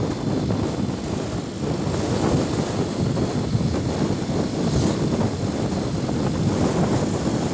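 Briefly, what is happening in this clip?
Steady rush of wind buffeting the microphone, mixed with engine and road noise from a moving motorcycle.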